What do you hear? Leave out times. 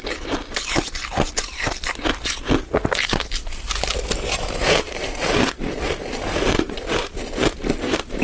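Close-miked crunching and chewing of shaved ice, a dense, rapid run of crisp crunches.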